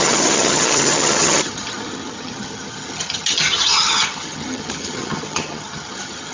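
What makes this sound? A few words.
running water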